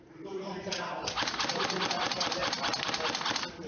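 Airsoft electric rifle firing on full auto: a fast, even rattle of shots, about a dozen a second, starting about one and a half seconds in and lasting about two and a half seconds.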